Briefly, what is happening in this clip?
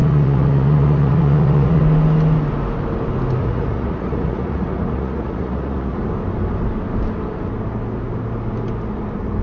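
Honda CR-Z's 1.5-litre four-cylinder engine heard from inside the cabin while driving in sport mode, over tyre and road noise.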